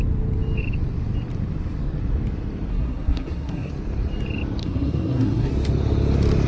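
Dokma-DS dual-hub-motor electric kick scooter riding over a concrete road, with wind and road noise as it slows to a crawl and then picks up speed. Its motor whine rises near the end as it accelerates. A motor tricycle's engine rumble grows louder alongside at the same time.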